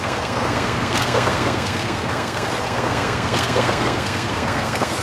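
Steady wash of sea waves on a beach.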